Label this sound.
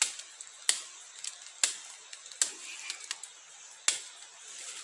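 knocking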